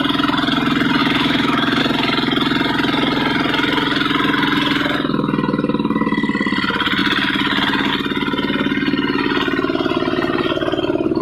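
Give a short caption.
Two-wheel hand tractor's single-cylinder diesel engine running steadily while plowing a wet rice paddy.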